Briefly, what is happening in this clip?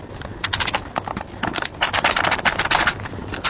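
Torx T20 screwdriver turning the small screws out of the back of a steering wheel: faint bursts of rapid scratchy clicks, about six of them, with short pauses between.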